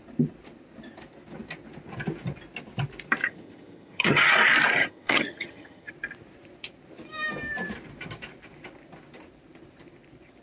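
A cat hissing once for about a second, followed a few seconds later by a short meow-like call, among small clicks and taps.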